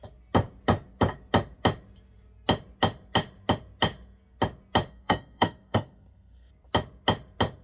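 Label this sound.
hammer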